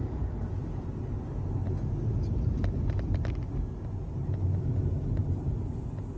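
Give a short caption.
Car driving, heard from inside the cabin: a steady low engine and road rumble.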